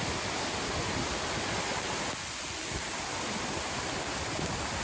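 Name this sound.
waterfall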